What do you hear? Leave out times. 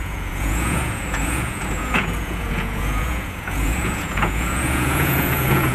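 A crawler bulldozer's diesel engine working hard as its blade pushes a log-laden logging truck from behind through mud, the revs rising and falling repeatedly. A high whine rises and falls along with the revs.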